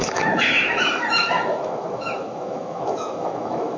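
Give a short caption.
A dog whining in a run of short, repeated cries.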